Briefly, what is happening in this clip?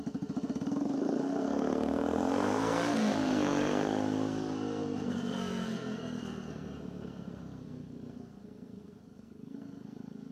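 Yamaha Warrior 350 ATV's single-cylinder four-stroke engine starting up and revving as the quad pulls away, its sound falling in pitch and fading into the distance.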